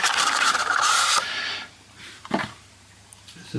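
Cardboard card-deck box being worked open by hand: a rustling scrape of card against card for about a second and a half, then a single sharp click.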